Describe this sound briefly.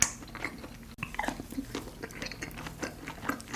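Close-miked chewing with the mouth full.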